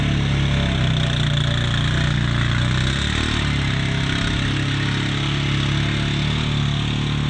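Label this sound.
ATV engine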